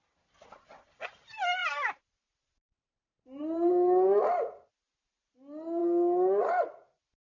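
Spotted hyena calling: a brief burst of chattering calls that fall in pitch, then two long whoops about two seconds apart, each starting low and sweeping up in pitch at the end.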